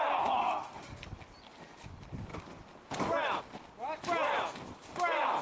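Wordless yells in four short bursts, the first and loudest at the start, with a few light thuds in between.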